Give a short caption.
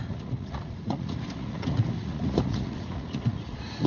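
A car moving slowly on a snowy road, heard from inside the cabin: a low, steady rumble with scattered small clicks and rattles.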